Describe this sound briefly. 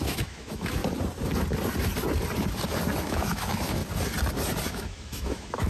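A rolled-up mat being handled and pushed through a doorway of log stakes: rubbing and scraping against the wood.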